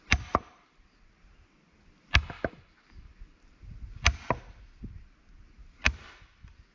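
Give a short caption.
Steel splitting wedge (a Husqvarna twisted wedge) being driven into a log round by hammer blows.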